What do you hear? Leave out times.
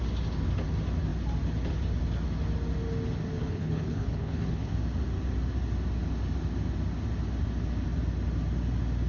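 Cabin noise of a 2006 New Flyer DE40LFR diesel-electric hybrid bus running: a steady low drivetrain drone under road and body rumble.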